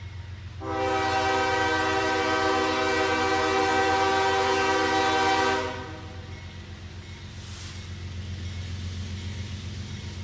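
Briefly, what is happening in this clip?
Diesel locomotive's multi-tone air horn blowing for a grade crossing.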